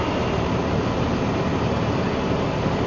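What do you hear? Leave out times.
Steady low rumble of idling vehicle engines mixed with street noise.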